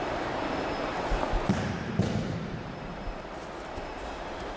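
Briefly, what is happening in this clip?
Aikido partner thrown and landing in breakfalls on a gym mat.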